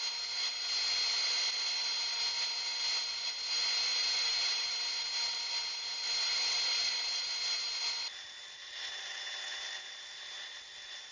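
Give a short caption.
A spray can hisses briefly.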